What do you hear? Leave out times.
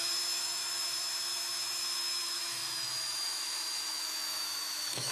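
Electric hand drill boring a hole through the wall of a 2-inch PVC pipe. It runs at steady full speed with a high whine that sags a little in pitch as the bit cuts.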